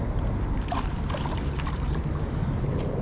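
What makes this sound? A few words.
wind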